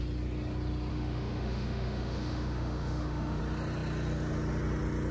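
A steady, unchanging mechanical drone, an engine or motor running at constant speed, with a low hum and a hiss over it.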